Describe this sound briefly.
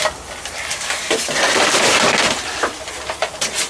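Plastic rustling and crinkling in three bursts as a bundle of plastic bottle floats with their fishing line is handled and stuffed into a woven plastic sack.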